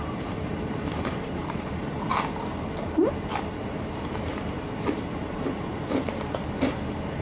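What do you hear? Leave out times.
Crisp batter-fried banana fritter (pisang goreng) being bitten and chewed: scattered short crunches of the crunchy fried batter.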